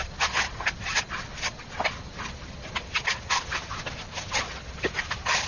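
Irregular sharp knocks and chops of a blade striking coconut shells as coconuts are split open by hand, a few a second and uneven, the loudest about halfway through. A steady high insect drone runs under them.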